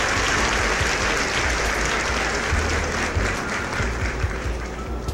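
Applause from a crowd clapping, fading out gradually.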